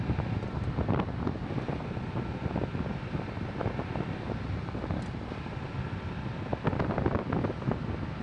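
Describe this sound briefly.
Wind buffeting the microphone over the low rumble of an open golf cart driving down a street.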